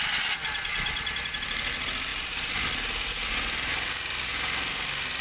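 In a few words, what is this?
car engine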